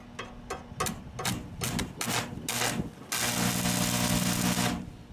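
Stick (arc) welder striking its arc in a series of short crackling sputters, then holding a steady crackling arc with a low hum for about a second and a half before it stops abruptly: tack-welding a steel plate.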